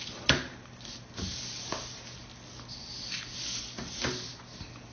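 Sheets of tracing paper rubbing and rustling as they are handled and slid across a desk, with a few light knocks.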